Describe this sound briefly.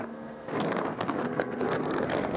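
60 hp outboard motor running steadily at speed as the boat planes.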